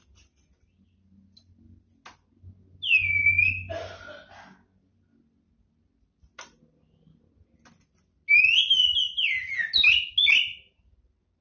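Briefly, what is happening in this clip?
Orange-headed thrush singing.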